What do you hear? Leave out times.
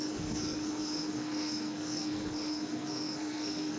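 Testing machine running under load during a four-point bending test.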